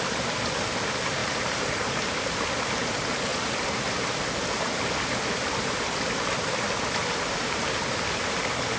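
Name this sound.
stream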